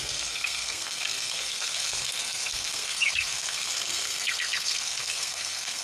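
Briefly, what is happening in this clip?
A pan of lamb, potatoes and vegetables sizzling steadily as it fries.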